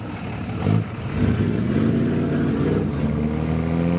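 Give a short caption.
Dodge Ram pickup's diesel engine revving hard again and again, its pitch climbing and dropping several times, while it labours under heavy throttle.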